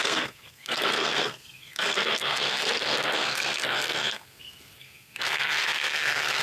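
RC model battleship's motors and propellers running in bursts as the throttle is worked, a buzzy whir that starts and stops four times, the longest run lasting about two seconds.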